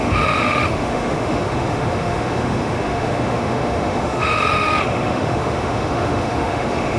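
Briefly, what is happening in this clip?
A frog calling.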